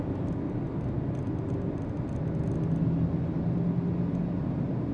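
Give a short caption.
Steady low rumble of a car being driven, heard from inside the cabin.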